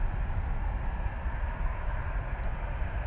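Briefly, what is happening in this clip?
Jet airliner engines making a steady, loud rumble.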